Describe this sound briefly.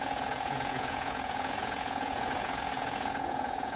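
Tanker truck's diesel engine idling steadily.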